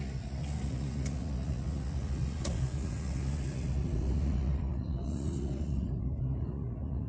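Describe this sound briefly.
Car driving in city traffic, heard from inside the cabin: a steady low engine and road rumble.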